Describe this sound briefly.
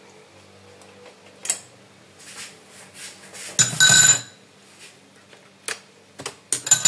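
Metal beaters of an electric hand mixer clinking and clattering.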